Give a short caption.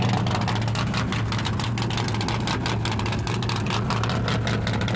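Supercharged 502 big-block V8 with a 6-71 blower and twin Demon 775 carburetors, idling.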